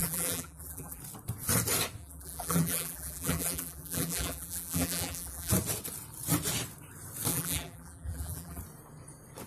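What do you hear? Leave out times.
Knife chopping green onions on a cutting board.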